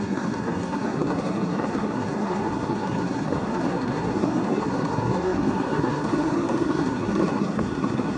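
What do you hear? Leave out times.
Small motorcycle engine running while riding at low speed.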